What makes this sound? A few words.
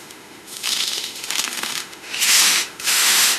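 potting mix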